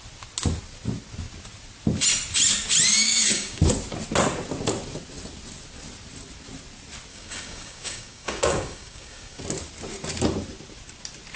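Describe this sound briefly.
Cordless drill/driver driving Torx screws through a plastic fire extinguisher bracket into drywall anchors.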